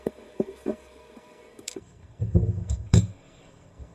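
Light clicks and taps of a folding knife and a small screwdriver being handled during disassembly, with a short cluster of louder dull knocks about two and a half seconds in as parts are set down or moved.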